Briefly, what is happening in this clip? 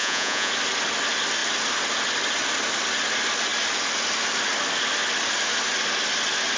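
John Deere 5320 tractor's diesel engine running steadily under load while powering a John Deere 270 disc mower cutting standing grass. The mower and engine make a continuous, even mechanical drone with a constant whine in it and no change in pace.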